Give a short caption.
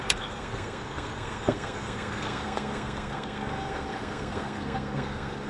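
Steady open-air noise aboard a fishing boat on the water.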